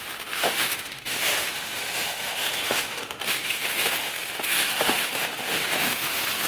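Crinkly white wrapping being crumpled and pulled off a new leather boot: continuous rustling and crackling that stops right at the end.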